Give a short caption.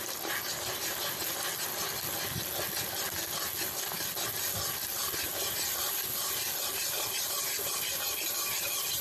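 Beaten eggs sizzling in hot oil in a metal kadai (wok) while a metal spatula stirs and scrapes them against the pan.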